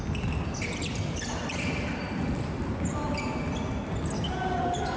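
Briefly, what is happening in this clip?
Basketball game on a hardwood gym floor: the ball bouncing, many short high sneaker squeaks, and scattered shouts from players, all echoing in a large hall.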